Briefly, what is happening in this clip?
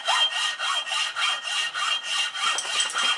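Hand hacksaw cutting through a steel Yankee screwdriver shaft clamped in a bench vise, in an even back-and-forth rhythm of rasping strokes with a steady high metallic ring over them. The blade bites in well, which the maker takes as a sign the shaft is not hardened steel.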